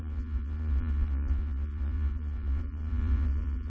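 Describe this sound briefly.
Steady electrical mains hum, made of several steady tones with a strong low drone. No speech can be heard over it.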